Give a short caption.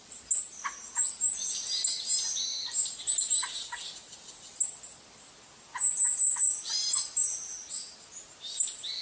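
Birds chirping and calling: many short, high notes and quick trills, overlapping and repeating throughout.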